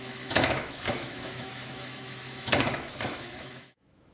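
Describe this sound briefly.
Lego Technic electric motor running a plastic gear train that tensions a rubber-band catapult through a rack and pinion.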